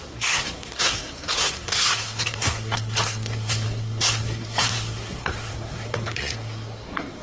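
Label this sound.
footsteps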